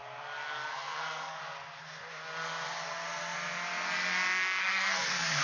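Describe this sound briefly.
Rally car's engine at full throttle, approaching and growing steadily louder.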